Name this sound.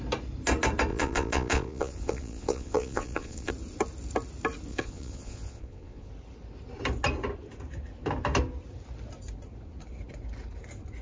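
spoon and bowl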